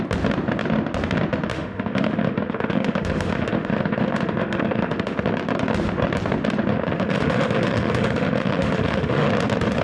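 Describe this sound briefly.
Finale of an aerial fireworks display: a dense, continuous barrage of shells bursting and crackling.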